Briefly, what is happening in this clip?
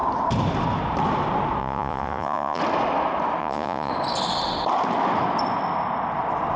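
Racquetball rally: the rubber ball cracks off racquets, the walls and the hardwood floor in irregular sharp hits, each ringing briefly in the enclosed court.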